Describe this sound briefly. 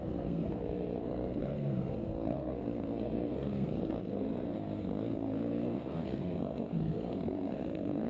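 Dirt bike engine running under throttle along a gravel trail, its revs repeatedly climbing and dropping.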